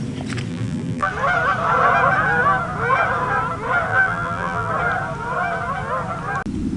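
A flock of birds calling, many short calls overlapping densely. It starts suddenly about a second in and cuts off abruptly shortly before the end, with a low steady outdoor rumble on either side.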